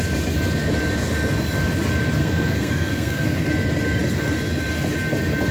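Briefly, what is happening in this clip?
Empty steel coal hopper cars of a freight train rolling past close by: a loud, steady rumble of wheels on rail with a thin, steady high tone running through it.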